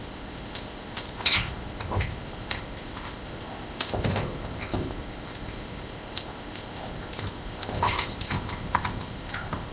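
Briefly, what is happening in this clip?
Small cage birds moving about a wooden-framed wire cage: scattered, irregular light clicks and taps of feet on perches and wire and beaks at feeders.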